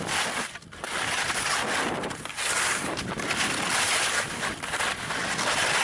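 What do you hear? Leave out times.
Wind rushing over the camera microphone of a fast-moving skier, mixed with the steady hiss and scrape of skis running over packed, groomed snow, with a few brief dips in level.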